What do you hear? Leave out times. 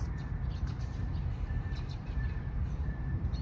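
Wind buffeting a phone's microphone.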